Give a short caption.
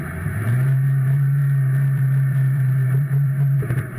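Ministock dirt-track car's engine heard from inside the cabin.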